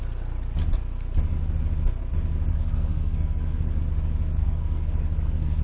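A steady low hum with a few faint clicks in the first two seconds.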